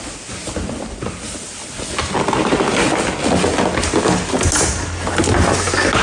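Cardboard packaging being handled: a printed box sleeve sliding off the inner box with scraping and rustling. Two sharp knocks come about four and a half and five and a half seconds in, the second the loudest.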